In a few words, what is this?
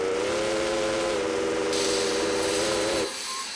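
steam whistle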